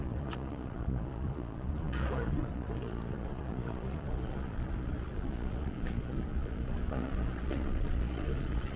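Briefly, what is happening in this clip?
Night street ambience on foot: indistinct voices of passers-by over a steady low rumble, with light footsteps on paving.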